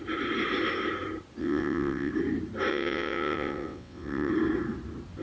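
A woman breathing audibly with effort as she holds a core-strength yoga pose: about five long breaths, each lasting about a second, with short pauses between.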